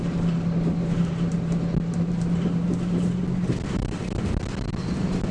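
Scania K280UB bus's 9.3-litre five-cylinder diesel running under way, over steady road and running noise. Its low drone steps up a little in pitch about three and a half seconds in.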